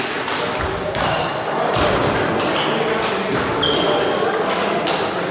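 Table tennis balls clicking against tables and paddles from several rallies at once, irregular sharp ticks throughout, with a few short high squeaks.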